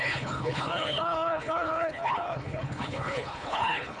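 Young children's voices calling and chattering, several at once and high-pitched, with adult voices around them.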